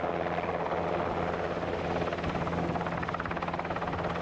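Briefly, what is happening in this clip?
NH90 helicopter hovering: a steady drone of rotor and turbine noise with a thin high-pitched whine over it, swelling slightly now and then.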